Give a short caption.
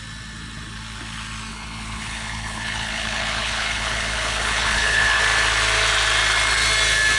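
Vario Schweizer 300C scale radio-controlled model helicopter in flight, its engine and rotors a thin, high-pitched whine while it is far off.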